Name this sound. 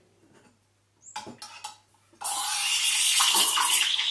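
steam wand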